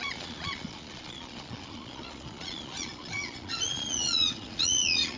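Ducklings peeping: many short, high-pitched calls that rise and fall, more crowded and louder about three and a half to five seconds in.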